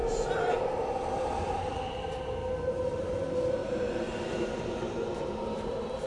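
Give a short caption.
Stage storm soundscape.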